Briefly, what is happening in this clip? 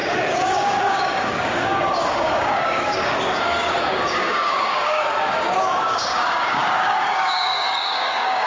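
Crowd chatter filling a school gym, with a basketball bouncing on the hardwood and short high sneaker squeaks during play.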